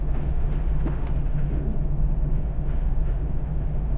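Steady low hum with faint scattered rustles and small clicks: the background sound of a quiet room.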